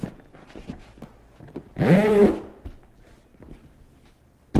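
The heavy waterproof zipper of a Yeti Panga dry duffel is pulled shut. About two seconds in it gives one loud squeaking rasp that rises and falls in pitch. Light handling clicks come before it, and a short thump near the end.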